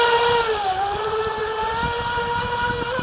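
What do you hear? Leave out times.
Feilun FT011 RC speedboat's 4S brushless motor whining steadily at speed.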